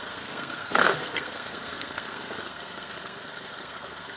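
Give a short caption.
Dirt bike engine running steadily at low trail speed.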